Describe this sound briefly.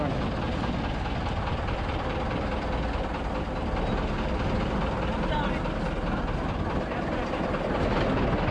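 A boat engine running steadily, a constant low drone with a steady hum, while people talk over it.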